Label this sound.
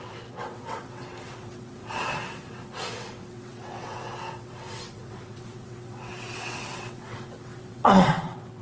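breathing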